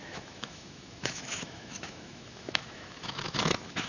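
Scissors cutting open a paper envelope: a few scattered sharp snips with paper rustling, coming quicker over the last second and a half.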